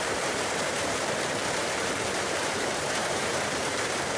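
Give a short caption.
Steady rushing roar of a debris flow, water, mud and rock pouring down a mountain gorge.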